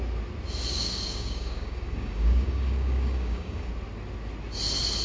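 Two sharp, breathy exhalations about four seconds apart, as she breathes out on each lift of the legs. A low rumble sits steadily beneath them.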